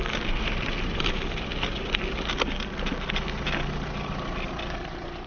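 Mountain bike tyres crunching over a gravel track, with scattered clicks and knocks from the bike and a steady low rumble; the sound fades out near the end.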